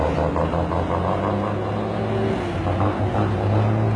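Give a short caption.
Loaded dump truck's diesel engine pulling away under load, working up through the gears.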